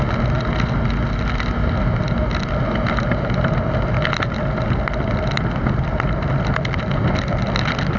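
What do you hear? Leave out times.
Honda CBR250R's single-cylinder engine running on its stock exhaust under way, with wind rumbling across the microphone.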